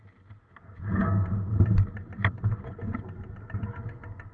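Mountain bike rolling over rough trail: a low rumble from the tyres and frame, with many sharp clicks and rattles of the bike. It starts about half a second in.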